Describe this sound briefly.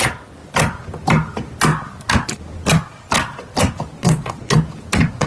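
White cloud slime being squeezed, kneaded and pulled apart by hand, giving a dense crinkling, tearing crackle.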